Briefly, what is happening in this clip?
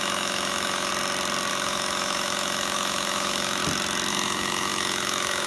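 Bohm HB14 twin-cylinder Stirling engine running steadily.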